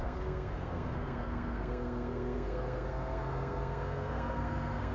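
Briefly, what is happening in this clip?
BMW 325 Cup race car's straight-six engine under hard acceleration, heard from inside the cabin: the pitch climbs and drops again and again as it runs up through the gears.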